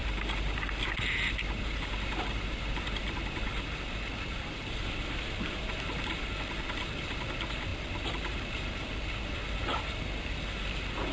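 Puppies scuffling and playing on a tile floor: scattered light clicks and scuffs over a steady hiss, with a brief sharp, noisy scrabble about a second in.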